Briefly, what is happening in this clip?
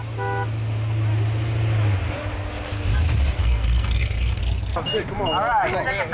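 Loud car engines revving and accelerating hard, pitch rising as they pull.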